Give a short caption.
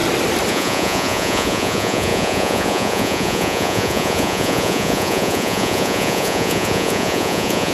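Steady rush of a rocky mountain stream, with a few sharp clicks scattered through.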